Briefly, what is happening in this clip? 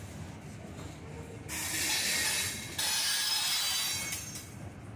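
Freight train crossing a wooden trestle overhead.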